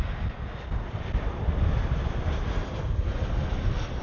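Airliner engines running loud, a steady rush with a deep rumble underneath.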